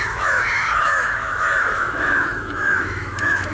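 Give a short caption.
A flock of crows cawing all at once in a dense, unbroken chorus: crows crying over one of their flock that has fallen injured.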